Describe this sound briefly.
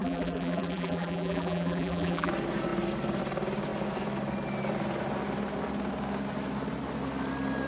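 Single-engine medevac helicopter lifting off and climbing away overhead.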